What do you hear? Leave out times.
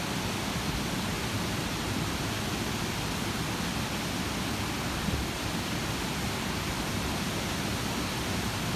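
Water of the Active Pool, the terraced concrete waterfall at the Fort Worth Water Gardens, cascading down its stepped tiers into the sunken pool: a steady, even rush of falling water.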